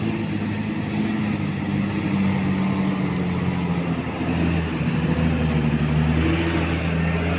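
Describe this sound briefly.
Heavy diesel dump truck engines working uphill. The engine of a rock-laden dump truck pulls hard, its pitch rising and falling with gear changes.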